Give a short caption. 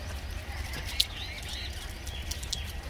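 A troop of gray langurs feeding on grain scattered over the ground, with scattered small clicks and rustles as they pick through it. Short high chirps come and go throughout, over a steady low rumble.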